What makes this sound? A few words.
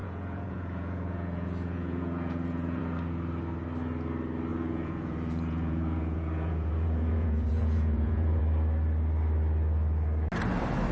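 motor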